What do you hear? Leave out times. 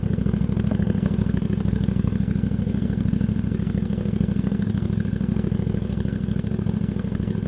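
CF Moto 800MT Explore parallel-twin engine running through an exhaust whose catalytic converter has been replaced by a link pipe: held at raised revs.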